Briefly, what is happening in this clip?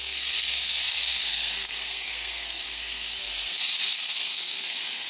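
Marinated chicken skewers sizzling on a hot ridged grill pan.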